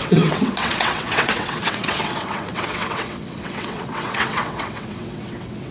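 Sheets of paper being laid over an inked etching plate on the bed of a printing press and smoothed down by hand: soft rustling and crinkling, with a few sharp clicks in the first second and a half, growing quieter toward the end.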